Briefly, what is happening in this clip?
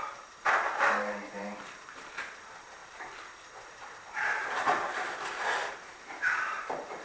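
Knocks, scrapes and thuds of a heavy old aquarium window pane being pried loose and shifted in its frame.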